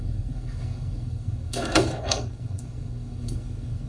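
Light handling sounds of plastic mascara tubes and their packaging: a brief rustle about two seconds in and a few faint clicks, over a low steady hum.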